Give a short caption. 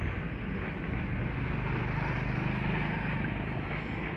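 Small motorbike engine passing close.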